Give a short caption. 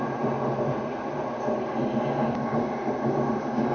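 A steady mechanical drone with a low hum, with a few faint small clicks.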